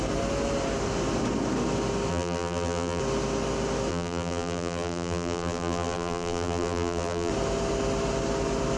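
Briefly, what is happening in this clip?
Asphalt paving machinery running steadily.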